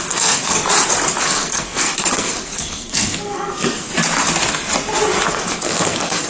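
Scissors snipping through a paper courier mailer, with the stiff paper crinkling and rustling as the packet is handled: an uneven run of sharp clicks and crackles.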